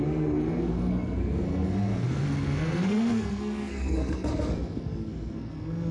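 Supercar engines running as a line of cars rolls slowly past, with one engine revving briefly about three seconds in, its pitch rising and then dropping back.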